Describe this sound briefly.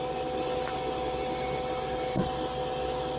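Steady electrical hum of a running egg incubator.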